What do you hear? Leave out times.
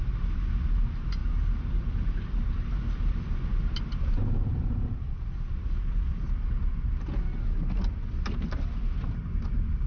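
Car being driven.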